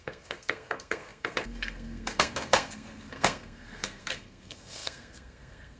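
Folded cardstock being handled and pressed, and craft tools picked up and set down on a glass mat: a run of light taps, clicks and paper rustles, with a faint low hum joining about one and a half seconds in.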